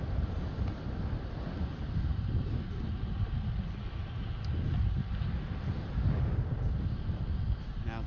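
Wind buffeting a GoPro's microphone on a moving bicycle, a steady low rumble with road noise; a brief voice comes in near the end.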